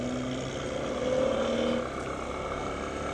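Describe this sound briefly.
A motorcycle engine runs while riding.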